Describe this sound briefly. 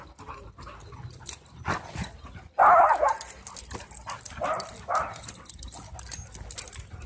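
Several dogs barking and yipping as they play.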